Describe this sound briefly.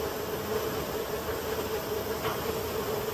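STYLECNC STM1000-S4 CNC wood sanding machine running.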